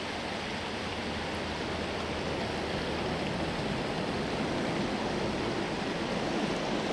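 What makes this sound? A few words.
river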